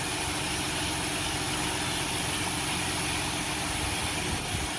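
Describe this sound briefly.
Western Star 4700SB dump truck's Detroit DD13 diesel running steadily at idle while the hydraulic hoist lowers the dump body.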